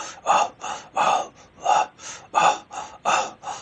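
Rhythmic breath chant: sharp, voiceless breaths taken and pushed out in time, about two and a half a second, as in a Sufi zikr.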